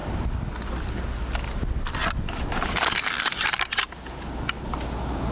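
Strong wind buffeting the microphone, a steady low rumble, with two brief louder noises about one and a half and two and a half seconds in.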